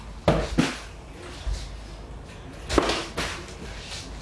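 Plastic water bottle knocking against wooden shelving: two pairs of sharp knocks, the first about half a second in and the second about three seconds in.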